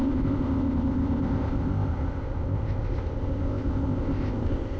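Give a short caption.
Yamaha MT-15's 155 cc liquid-cooled single-cylinder engine, heard from the rider's seat. The engine note holds steady.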